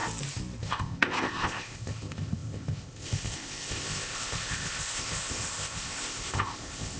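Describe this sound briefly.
Oyster mushrooms sizzling on a hot ribbed grill pan.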